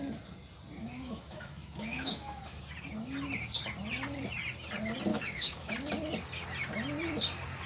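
Domestic pigeons cooing, a low coo that rises and falls, repeated under a second apart, with small birds chirping high and quick behind it.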